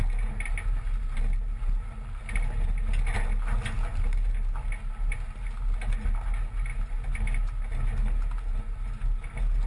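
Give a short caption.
1986 Toyota pickup with a 22R four-cylinder engine driving slowly over a rocky dirt trail, heard from beside the front wheel as a steady low rumble. Several sharp knocks and clunks come from the wheels and suspension striking rocks.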